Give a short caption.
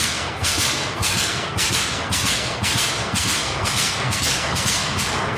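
Antique tractor's large slow-speed engine running just after a cold start.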